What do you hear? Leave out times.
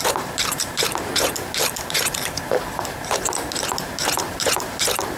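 Hairdressing shears snipping wet hair in scissor-over-comb cutting: quick runs of short, crisp snips.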